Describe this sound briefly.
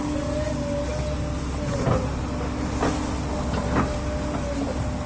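Excavator's diesel engine running at a steady drone, with several short sharp knocks spread through it.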